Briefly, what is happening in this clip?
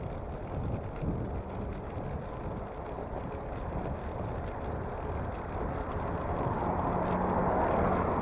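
Wind rushing over a handlebar-mounted camera microphone on a moving bicycle.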